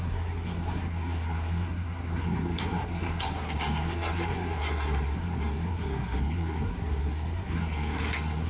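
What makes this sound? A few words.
excavator engine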